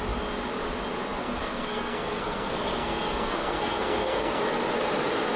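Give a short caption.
TIG welding a steel pipe bend at a workbench.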